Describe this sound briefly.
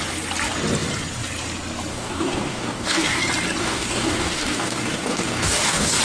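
Water running and trickling as barley is rinsed by hand in a basin.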